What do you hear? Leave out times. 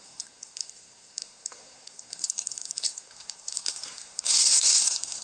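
Eastern gray squirrel foraging in scattered bird seed close to the microphone: irregular crunches, clicks and rustles of seeds being shifted and picked at.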